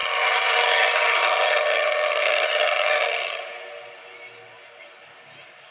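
Steam locomotive whistle blowing one long, loud blast of about three seconds, then fading away.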